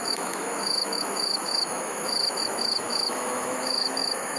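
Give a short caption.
Crickets chirping at night.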